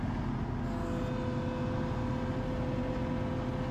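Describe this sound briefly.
Skid steer engine running steadily, with a higher whine that comes and goes a few times.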